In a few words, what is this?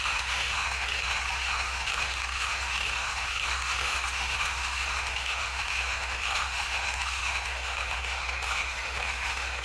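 coffee grinder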